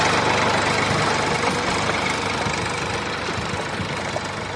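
An engine idling steadily, like a tractor, slowly fading in level.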